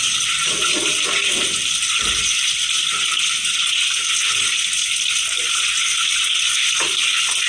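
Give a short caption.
Running water of a stream: a steady, even rushing flow.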